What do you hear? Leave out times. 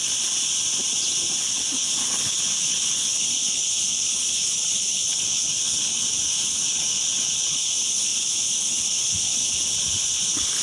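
Steady high-pitched chorus of insects droning, with faint scattered rustles of dry leaves.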